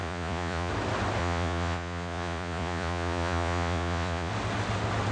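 Churning wake water rushing behind a sportfishing boat running under way, with wind on the microphone and the low, steady drone of the boat's engine underneath.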